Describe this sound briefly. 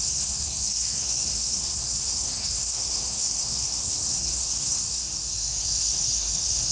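A dense, steady, high-pitched chorus of summer cicadas, with a low rumble underneath.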